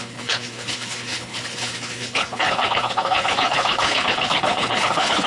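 Hydraulic shop press working under load as its dies press a bead into a sheet of 18-gauge steel: a sharp click about half a second in, then, from about two and a half seconds in, a rapid rhythmic mechanical chatter with a whine that runs until near the end.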